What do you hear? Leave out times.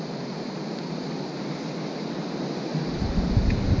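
Steady rush of flowing river water.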